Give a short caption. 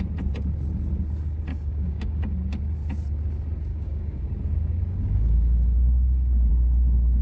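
Pickup truck engine and drivetrain rumbling steadily, heard from inside the cab of a 2003 Dodge Ram 2500 as it plows snow, with a few light clicks.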